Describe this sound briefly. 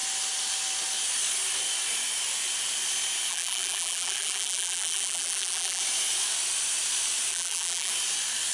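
Corded electric hair clippers running steadily while cutting hair very short on the back and sides of a head.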